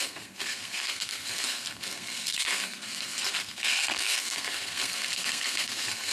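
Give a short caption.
Wrapping material crinkling and rustling in several bursts as a gift is unwrapped by hand.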